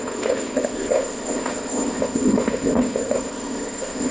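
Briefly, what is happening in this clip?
Green papayas being lifted out of a plastic bucket and set down on leaves: rustling and handling with scattered knocks.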